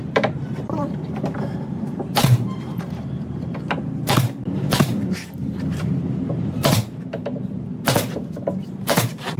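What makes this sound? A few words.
clicks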